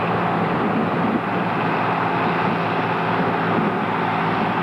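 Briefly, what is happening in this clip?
The diesel engines of a Lamborghini Formula 115 and a Lamborghini Racing 165 tractor pulling steadily under load, coupled in tandem to a seven-furrow plough.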